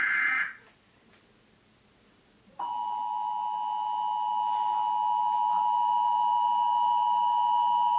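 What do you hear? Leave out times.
Emergency broadcast alert signal: a steady two-note alert tone.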